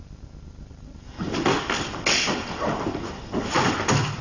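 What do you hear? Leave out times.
Thuds and slaps of hand strikes and of a body landing on a padded mat during martial-arts sparring.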